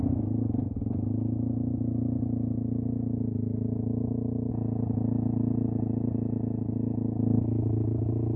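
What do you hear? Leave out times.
Dirt bike engine heard up close from the rider's camera, revving up and down in repeated rising and falling sweeps while riding.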